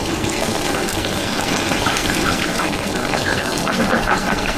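Whole guinea pig deep-frying in a pan of hot oil: a steady sizzle, louder for a moment at the start, with a couple of light knocks about four seconds in.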